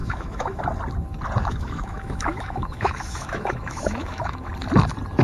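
A small hooked bass splashing at the surface as it is reeled in toward a kayak, with water lapping at the hull, and two louder thumps near the end.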